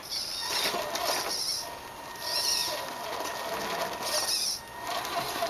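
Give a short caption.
Axial AX-10 RC rock crawler's electric motor and gearbox whining in short stop-start bursts, the pitch rising and falling with the throttle as it climbs over paving stones, with occasional knocks of tyres and chassis on stone.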